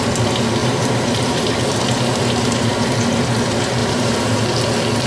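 Eggplant halves sizzling in oil in a cast-iron skillet: a steady hiss with scattered small crackles, over a steady low hum.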